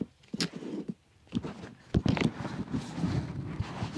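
Handling noise from cards and packs: a few soft taps, one sharp knock about two seconds in, then steady rustling.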